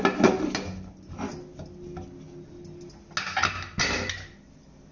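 Aluminium pressure cooker's whistle weight being fitted onto the lid's vent pipe: a few light metallic clicks, then a sharp clink of metal on metal about four seconds in.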